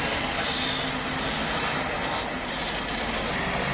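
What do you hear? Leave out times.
Heavy diesel dump truck engines running under load, a steady low drone whose pitch shifts now and then as the trucks pull through soft dirt.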